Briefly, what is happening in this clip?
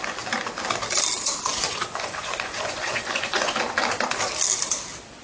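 Wire whisk stirring sugar into melted chocolate and butter in a stainless steel bowl, the wires scraping and clicking rapidly against the metal.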